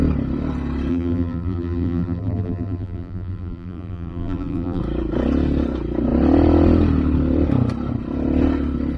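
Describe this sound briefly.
Dirt bike engine running as it is ridden along a rough trail.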